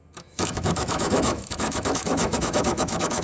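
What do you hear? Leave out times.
A coarse-toothed hand saw cutting down through the crushed plywood tongue-and-groove edge of a Warmboard subfloor panel, in two spells of quick back-and-forth strokes with a short pause between.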